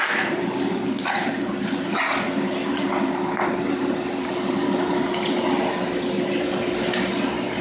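Steady low hum of running aquarium equipment, with four brief rustling sounds in the first four seconds.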